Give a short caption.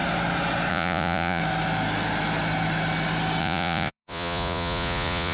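Massey Ferguson 385 tractor's four-cylinder diesel engine running hard under heavy load, hauling a trolley loaded with sugarcane.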